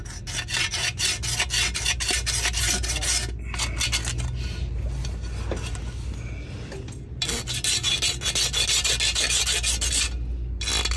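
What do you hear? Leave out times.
Razor blade scraping old gasket material off the steel flange of a golf cart's rear-end (differential) pan, in rapid repeated strokes with two longer, heavier spells of scraping.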